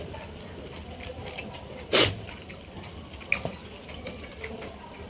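Close-up eating sounds of someone eating fried fish and rice by hand: soft chewing and small wet mouth clicks, with one brief louder burst about two seconds in.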